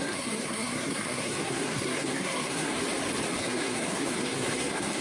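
Small waterfall: stream water pouring steadily over a low rock ledge, an even rushing sound that fades out near the end.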